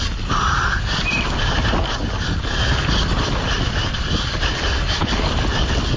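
Wind roaring over the camera microphone, with a steady low rumble and quick rattles and knocks from a downhill mountain bike running over rough trail.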